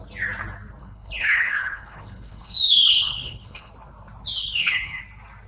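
Bird calls: four whistled notes about a second and a half apart, each falling in pitch, the loudest about three seconds in.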